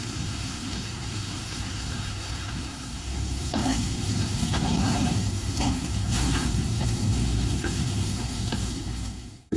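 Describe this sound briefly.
Broad beans with garlic and dill frying in a glazed clay gamaj pot: a steady sizzle while a wooden spoon stirs and scrapes through them.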